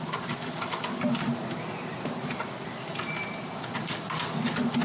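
A cat's claws catching on the sisal rope of a cat-tree post as it climbs, making faint, irregular clicks and scratches.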